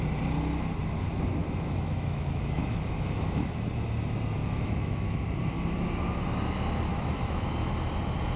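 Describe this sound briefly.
KTM 790 Duke's parallel-twin engine running steadily under way at about 90 km/h, its pitch wavering slightly with the throttle.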